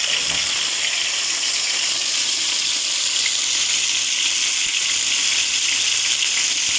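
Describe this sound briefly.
Marinated chicken pieces sizzling as they fry in hot oil in a frying pan.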